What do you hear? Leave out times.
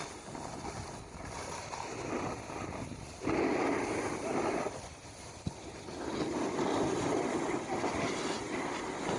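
Snowboard edges scraping and hissing over packed snow as the rider carves down the slope.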